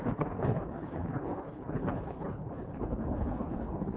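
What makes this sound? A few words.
explosion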